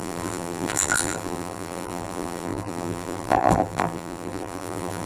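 Metal airgun parts, the air cylinder and its brass valve end, clinking and knocking as they are handled: a light clink about a second in, then a cluster of sharper knocks at about three and a half seconds.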